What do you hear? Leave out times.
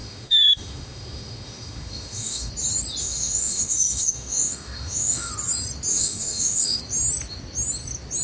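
White-eye nestlings begging while a parent feeds them.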